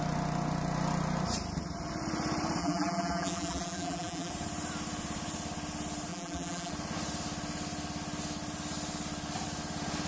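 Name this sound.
spray gun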